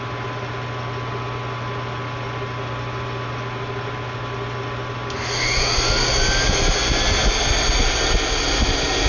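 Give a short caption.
Tool post grinder and metal lathe running with a steady hum while grinding a tungsten carbide cutter with a stone wheel.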